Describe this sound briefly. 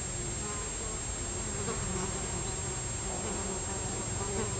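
Flies buzzing steadily around the rabbit carcass, their hum wavering in pitch, over a constant faint high whine.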